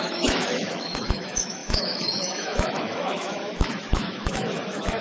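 Basketball bouncing on a gym floor: a dozen or so sharp, irregular thuds over a background of voices, with a brief high squeak near the middle.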